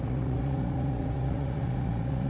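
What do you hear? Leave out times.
Aprilia RSV R sportbike's engine running at steady cruising revs, heard from onboard the bike.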